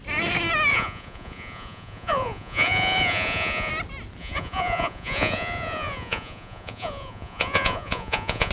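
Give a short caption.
An animal calling.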